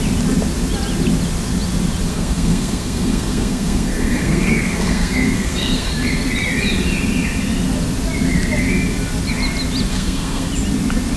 ambience in the yard captured by recorder on the table. serene atmosphere of sunny summer afternoon. birds chirping on the trees around and in the distant forest. neighbor drilling with his tools. insects buzzing. rustle of a newspaper on the table. picking up a cup and fruits from the table. plane roar exactely every three minutes appart. clang of the chair body when adjusting. (roland r-07)